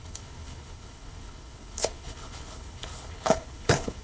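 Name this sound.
scissors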